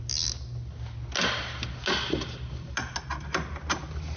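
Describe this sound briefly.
Ratchet wrench clicking in repeated short strokes as a nut on the snowmobile's steering post is tightened.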